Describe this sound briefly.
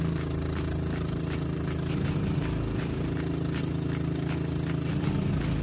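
Small outboard motor on a canoe running steadily under way.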